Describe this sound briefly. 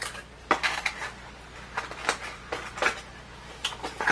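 Toy packaging being handled: irregular clicks, taps and scrapes, spread through the whole stretch.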